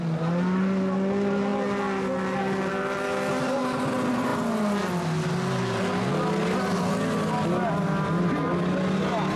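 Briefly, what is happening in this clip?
Several autocross race-car engines revving hard and overlapping as the cars race round a dirt track, their pitch rising and falling with throttle and gear changes.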